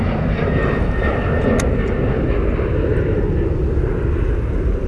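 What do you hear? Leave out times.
Wind buffeting the microphone over open water, with a jet airliner passing overhead.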